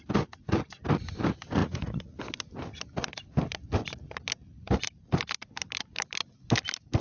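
Molten plastic dripping in flames from a burning plastic water bottle onto sand: a rapid, irregular run of short, sharp crackles, several a second.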